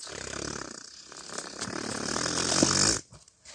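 A drum roll imitated by mouth: a buzzing, rattling "brrr" that builds in loudness over about three seconds and cuts off suddenly.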